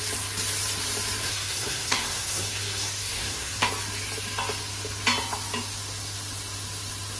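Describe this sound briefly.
Diced smoked bacon lardons sizzling in hot oil in an Instant Pot's stainless steel inner pot on the sauté setting, browning.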